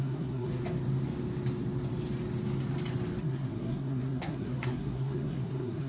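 Steady low room hum with a few faint, irregularly spaced clicks.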